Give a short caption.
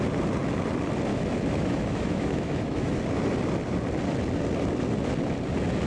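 Steady road and engine noise of a vehicle cruising along a highway.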